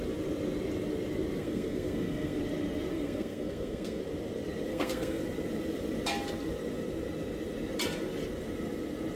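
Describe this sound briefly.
Chicken and vegetables stir-frying in a large steel wok over a gas burner, with a steady low roar.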